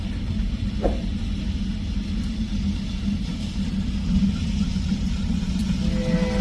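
Diesel shunting locomotive's engine running with a steady low rumble as it moves slowly through the yard. About half a second in, a brief falling squeal.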